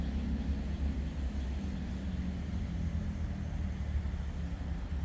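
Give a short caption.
Alsthom diesel-electric locomotive's engine running hard as it revs up to pull a freight train away: a deep, steady rumble.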